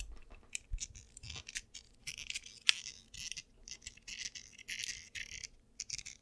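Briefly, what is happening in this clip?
Fidget Cube's little wheel being rolled by hand close to the microphone: a faint, continuous stream of fine rapid clicks and scratches.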